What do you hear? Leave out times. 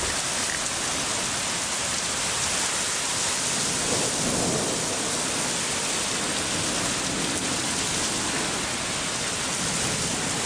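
Heavy thunderstorm downpour: a loud, steady hiss of rain pounding on pavement and roofs.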